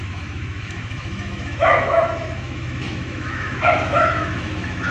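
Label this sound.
dog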